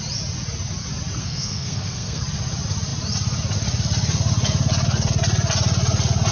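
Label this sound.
engine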